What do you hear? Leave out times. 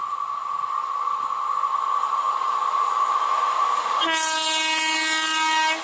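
Express train hauled by a WAP-4 electric locomotive passing at high speed.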